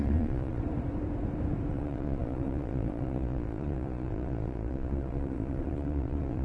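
Steady road and engine rumble heard inside a moving vehicle's cabin at highway speed, with a short thump near the end.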